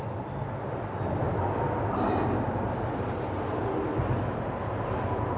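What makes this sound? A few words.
rumble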